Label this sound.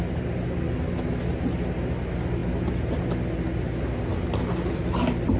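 impact wrench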